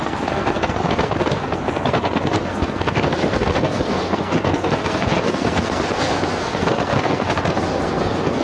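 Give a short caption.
Wind buffeting the microphone of a camera on an open Polaris Slingshot as it is driven: a dense, rapid crackling rush with a steady low hum underneath.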